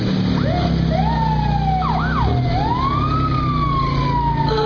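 A siren sounding in irregular rising and falling sweeps, with a few quick ups and downs and then a long slow fall, over the steady low running of parade car engines.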